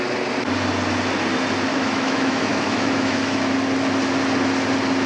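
Crushed-ice machine blowing ice through a large hose, a steady rushing spray over a steady machine hum that firms up about half a second in.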